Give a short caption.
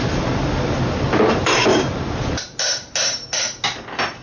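Hammer striking a pry bar and chisel to chip up ceramic floor tiles, with hard clinking knocks.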